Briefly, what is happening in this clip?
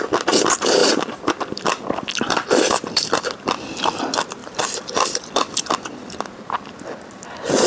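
Close-miked eating of saucy fire-chicken instant noodles: steady wet chewing and mouth clicks.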